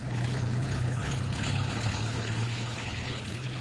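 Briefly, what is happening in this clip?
A vehicle engine idling, a steady low hum.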